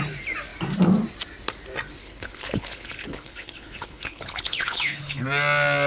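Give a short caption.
Birds chirping in short, high cheeps.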